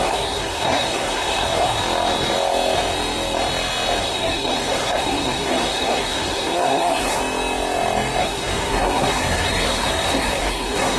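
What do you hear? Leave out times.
HeyChy V2 percussive massage gun running, its motor giving a steady whirring hum with a stack of whining tones.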